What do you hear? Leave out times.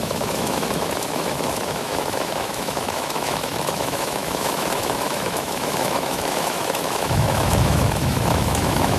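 Heavy rain pouring steadily.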